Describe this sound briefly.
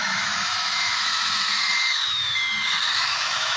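Radio-controlled Wedico model wheel loader working.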